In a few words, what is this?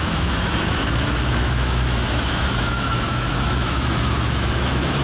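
vehicle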